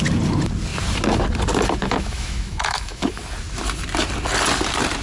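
Plastic lure packages rattling and crinkling as gloved hands dig through a canvas tackle bag full of packaged metal jigs, an irregular string of clicks and crackles starting about half a second in.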